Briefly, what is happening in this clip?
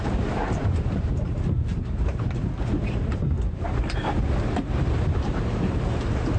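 Dive boat's engine running with a steady low hum, wind buffeting the microphone, and a few light knocks on the deck.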